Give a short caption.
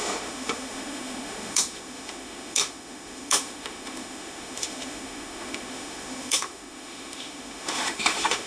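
Side cutters snipping the trimmed leads of components on a circuit board after soldering: about ten sharp, irregularly spaced clicks. Soft handling rustle can be heard in between, over a faint steady hum.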